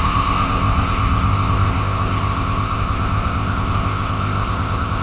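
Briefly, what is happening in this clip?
Cessna 150's four-cylinder Continental O-200 engine and propeller droning steadily in flight, heard from inside the cockpit with a constant rush of airflow noise.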